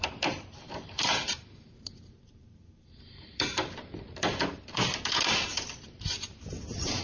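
Screws being driven by hand with a screwdriver into the sheet-metal drive cage of a Gateway 2000 486SX desktop case: irregular clicks and short scraping turns of the tool. They come in two bouts, with a pause of about two seconds between them.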